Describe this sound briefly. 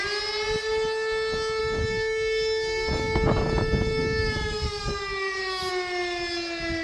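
Railway siren howling in a slow wail.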